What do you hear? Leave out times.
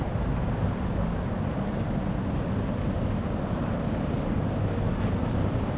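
Steady rumble of road traffic and wind heard while cycling alongside a busy road.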